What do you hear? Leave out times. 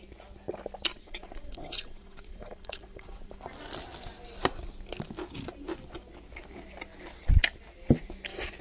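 Close-miked biting and chewing of a burger topped with crispy battered onion rings: crunchy crackling bites and wet mouth sounds.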